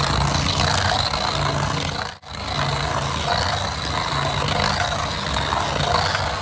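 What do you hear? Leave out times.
Toy remote-control car driving, its battery-powered motor and gears whirring while the bare plastic rear wheels, stripped of their rubber tyres, grind against the hard floor with a rough, engine-like sound.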